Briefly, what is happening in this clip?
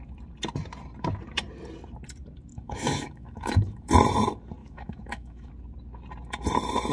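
Close-up eating of instant cup noodles with chopsticks.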